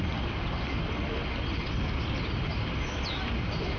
Parco Del Colle Oppio, Viale della Domus Aurea, Rom, Italien - domus aurea
Bells, birds, preparation of a distance event
(olympus ls5, soundman okmII classic)
Rome, Italy, 3 November 2013